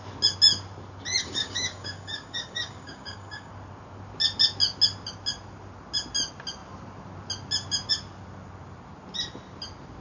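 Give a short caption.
Dog chewing a squeaky toy dinosaur.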